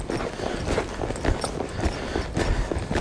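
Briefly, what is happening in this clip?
A horse's hooves striking arena dirt at a lope, a steady run of muffled hoofbeats with a few heavier low thumps along the way.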